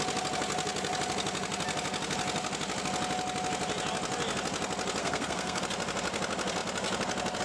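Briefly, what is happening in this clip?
Farm tractor engine running hard under full load while pulling a weight-transfer sled, its exhaust a rapid, continuous string of loud pulses.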